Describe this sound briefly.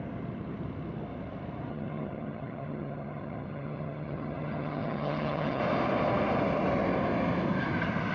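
A Boeing 747's four jet engines landing.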